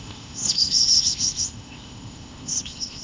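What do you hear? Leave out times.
Rapid 'psst, psst, psst' calls in three short bursts, made to coax a newly hatched duckling. Between the bursts the duckling gives a single short peep that falls in pitch.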